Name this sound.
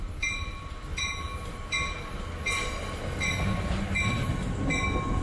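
train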